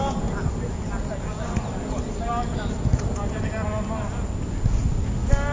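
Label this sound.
shouting players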